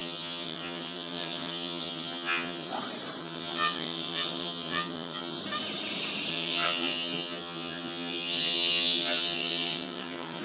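Rainforest insect chorus, a steady high buzzing that swells for a second or so near the end, with a few short bird chirps in the middle.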